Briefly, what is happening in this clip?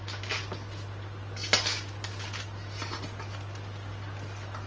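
A metal server scraping in a metal baking tray and crisp baked baklava layers crackling as a slice is lifted: a few short, sharp crunches.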